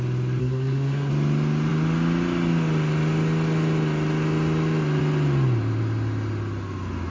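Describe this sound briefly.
Cummins 6.7-litre inline-six turbo-diesel of a 2017 Ram 2500 held at high revs during a burnout, rear tyres spinning with a steady hiss.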